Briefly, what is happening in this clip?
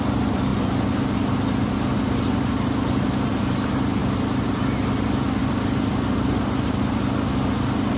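The engine of the Tuula II, a wooden water bus, running steadily under way, heard from its deck as an even low drone.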